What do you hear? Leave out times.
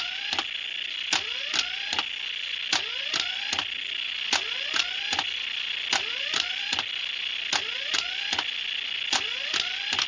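Retro Nishijin Red Lion hanemono pachinko machine in play.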